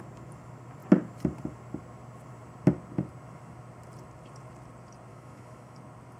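A few sharp knocks and taps: four in quick succession about a second in, then two more about a second later, over a low steady hum.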